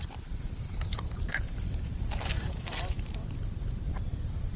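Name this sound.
outboard motor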